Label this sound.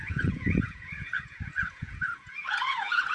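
bird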